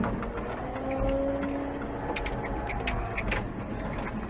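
Old Manitou telehandler's diesel engine running under work, its pitch rising and easing, with several sharp clicks and knocks from the machine.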